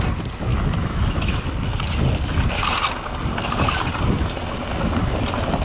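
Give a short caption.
Wind buffeting the microphone and the tyres of an electric mountain bike rolling over a dirt singletrack, with scattered clicks and rattles from the bike.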